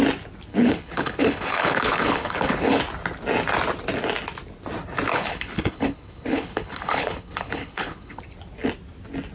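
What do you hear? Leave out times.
A person crunching and chewing crisp barbecue potato chips in irregular bites, some louder than others. Now and then the chip bag crinkles as a hand reaches into it.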